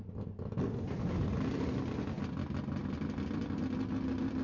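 A car engine running loud at high revs, starting about half a second in and holding a steady pitch, after a few sharp clicks at the start.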